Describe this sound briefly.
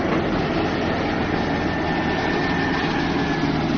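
SNSC backhoe loader's diesel engine running under load while the hydraulic backhoe arm is worked, with a thin whine at times.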